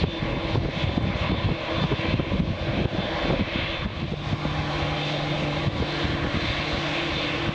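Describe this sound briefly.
Boeing 787-8 jetliner's twin turbofan engines running at taxi power, a steady whine and hum.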